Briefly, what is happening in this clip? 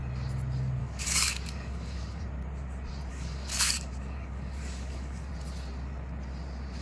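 Scattered taps and scrapes of a spoon against a paper cup and glass bowl as chocolate mixture is packed into the cup.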